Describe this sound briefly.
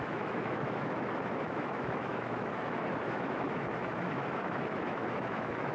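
A steady rushing noise with no tone, beat or clicks, holding at an even level.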